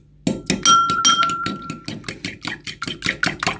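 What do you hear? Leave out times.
A metal fork clinking quickly and rhythmically against a ceramic bowl in two bursts, with a couple of single knocks between.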